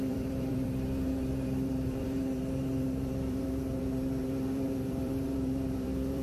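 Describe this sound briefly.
Light airplane's engine and propeller droning steadily at approach power, heard inside the cockpit: one constant tone with overtones, no change in pitch or level.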